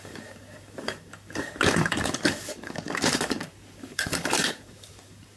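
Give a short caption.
Rustling and handling noises in short bursts as makeup items are rummaged through and picked up.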